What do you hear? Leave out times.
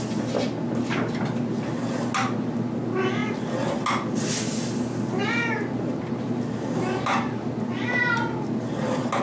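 A scoring tool drawn along the grooves of a paper scoreboard, scoring fold lines into double-sided scrapbook paper in short scratchy strokes. Sharp clicks and taps come as the paper is turned and butted against the board's fence. A few short high squeaks that rise and fall in pitch come in between.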